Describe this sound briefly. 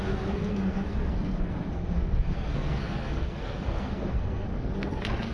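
Wind rumbling on the microphone over small waves lapping among shoreline rocks.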